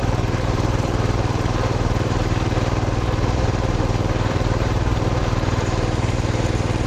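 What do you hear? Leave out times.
A small vehicle engine running steadily under way, its pitch stepping to a new level a few times, with wind rushing over the microphone.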